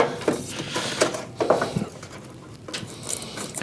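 Handling noises from a diesel space heater's plastic controller housing and its wiring being worked back into place: a scatter of small clicks, taps and rustles.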